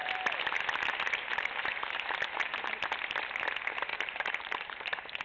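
Audience applauding: dense clapping that begins to fade near the end.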